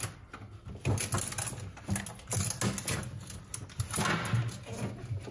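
Irregular plastic clicks and knocks as hands work a refrigerator's clear plastic chiller drawer and shelf, picking at the packing tape that holds them.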